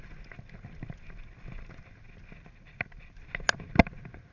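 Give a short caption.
Mountain bike rolling down a rocky singletrack: tyres crunching over stones and gravel, with frame and drivetrain rattling and many sharp knocks as it hits rocks.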